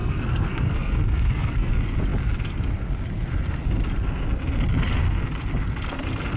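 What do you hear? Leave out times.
Mountain bike riding down a rocky dirt trail: a continuous rumble of tyres rolling over dirt and stones and of wind on the microphone, with frequent short clicks and rattles from the bike as it goes over rough ground.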